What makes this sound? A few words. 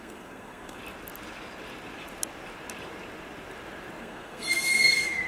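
train whistle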